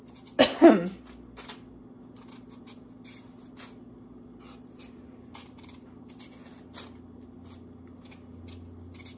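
A paring knife shaving the skin off a raw potato by hand: short, irregular scrapes and ticks about every half second, over a steady low hum. A brief vocal sound comes about half a second in.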